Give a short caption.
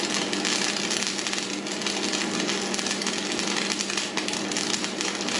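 Stick welding with a Polaris AAA low-hydrogen rod on a Lincoln AC 'tombstone' welder set to 120 amps.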